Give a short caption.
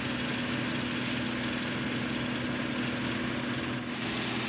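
New Holland 8070 combine harvester running while its unloading auger discharges threshed paddy.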